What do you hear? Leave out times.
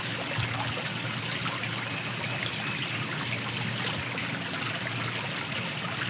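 A creek running steadily, an even rush and trickle of flowing water.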